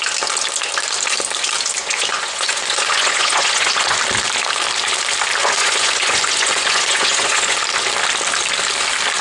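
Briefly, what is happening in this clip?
Battered shrimp deep-frying in hot oil in a frying pan: a hissing sizzle full of fine crackles. It starts faint and grows steadily louder as more pieces go into the oil.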